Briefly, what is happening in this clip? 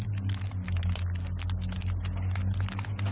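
Open fire crackling and snapping, with dense irregular pops over a deep, steady low rumble.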